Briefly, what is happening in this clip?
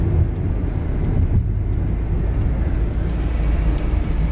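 Steady road noise inside a moving car's cabin: engine and tyre rumble heavy in the low end.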